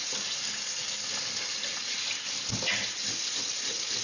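Cold-water kitchen tap running steadily into a stainless steel sink, the stream splashing over a whole fish on a chopping board, with a brief knock a little past the middle.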